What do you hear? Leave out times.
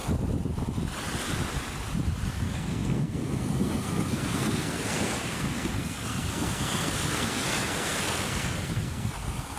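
Lake waves washing onto the beach.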